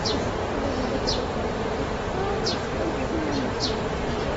узвіз Бузький, Вінниця, Вінницька область, Україна - Alley12,7sound12childrenandbees
Ukraine / Vinnytsia / project Alley 12,7 / sound #12 / children and bees